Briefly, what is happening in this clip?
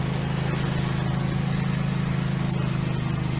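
OREC Rabbit Mower RMK150 ride-on brush mower's engine running steadily under load as it mows through grass and dry leaves.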